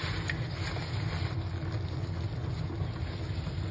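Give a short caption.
Low steady hum with a faint background hiss and a couple of light clicks.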